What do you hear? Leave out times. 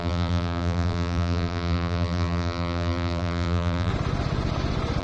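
Homemade circular sawmill running steadily, its blade ripping lengthwise through a mahogany log.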